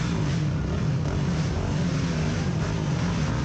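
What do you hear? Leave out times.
Racing ATV engines running loud and hard, their pitch rising and falling again and again as the riders rev, shift and back off.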